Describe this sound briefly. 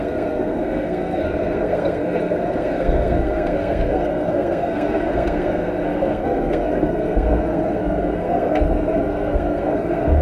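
Water splashing and bubbling around an action camera at the pool surface, with sharp knocks against its housing.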